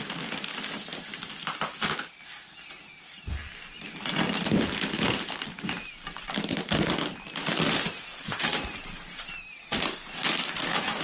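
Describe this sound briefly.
Steel pry bar levering and breaking out a rotten, termite-damaged hewn log: irregular crunching of decayed wood and scattered knocks as the bar strikes and pieces break away.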